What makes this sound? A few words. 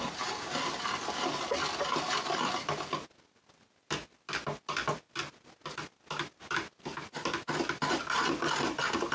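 spoon stirring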